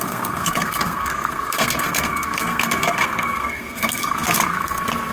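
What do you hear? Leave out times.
One-handed bar clamps being fitted and squeezed tight around a glued-up wood blank: repeated clicks of the clamp triggers and clatter of the bars and plastic jaws against each other and the bench.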